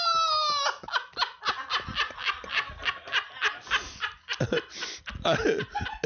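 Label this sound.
laughter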